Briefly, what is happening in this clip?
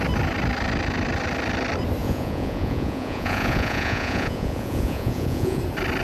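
Union Pacific double-stack container train rolling past, its well cars making a steady low rumble.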